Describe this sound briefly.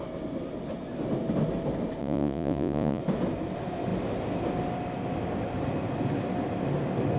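Tsurumai Line 3050 series subway train running, heard on board.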